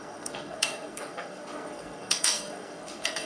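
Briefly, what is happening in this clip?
A metal spoon and fork clinking and scraping against a ceramic plate, in several separate clinks, while fish is picked apart and eaten.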